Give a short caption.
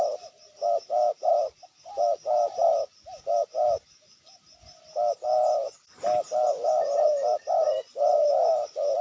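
Spotted dove cooing.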